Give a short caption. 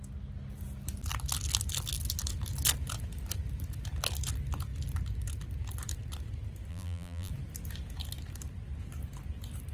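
Crinkling and tearing of a tea bag's wrapper.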